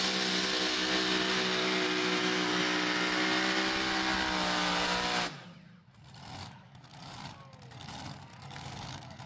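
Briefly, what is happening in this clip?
Multi-engine heavy modified pulling tractor at full throttle under load.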